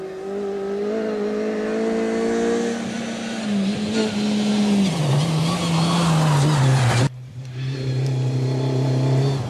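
Rally car engine at high revs on a gravel road as the car approaches, growing louder with rising tyre and gravel noise, and the note dropping in steps at gear changes around the middle. About six and a half seconds in, the sound cuts off abruptly and another rally car's engine is heard approaching, its note held steady.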